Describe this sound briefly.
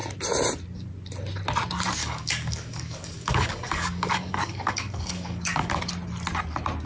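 Close-miked chewing and slurping of instant noodles.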